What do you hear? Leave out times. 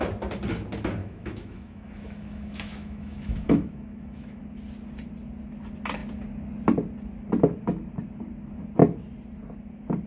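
Irregular clicks and knocks of hand tools, a socket on an extension, against the plastic agitator and metal hardware of a top-load washer, some in quick clusters, over a steady low hum.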